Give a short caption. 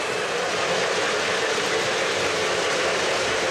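O-gauge model trains running on three-rail track: a steady rolling noise of wheels on rails and motors.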